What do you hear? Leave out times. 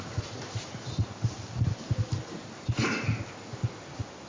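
Microphone handling noise.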